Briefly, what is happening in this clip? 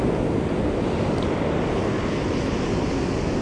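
Big surf breaking and washing up the beach, mixed with wind buffeting the microphone: a steady, heavy low rush of noise.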